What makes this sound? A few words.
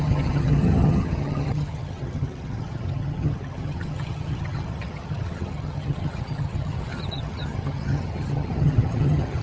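wind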